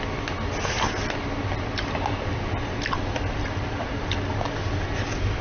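A person chewing food close to the microphone, with small wet clicks and smacks of the mouth over a low steady hum.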